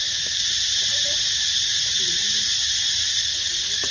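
Forest insect chorus: a steady high-pitched drone. Faint short calls are in the background, and there is a single sharp tick near the end.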